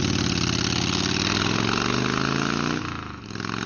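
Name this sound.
motorcycle engine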